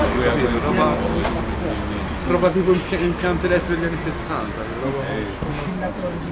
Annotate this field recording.
30.04.2009 22:45 break between concerts by gilles aubry, gill arno, michael northam, sidewalk, people talking